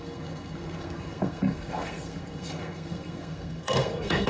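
A wooden spoon knocks softly twice against cookware, then a glass pot lid is set down on the metal pot with a quick run of sharp clinks and clatters near the end.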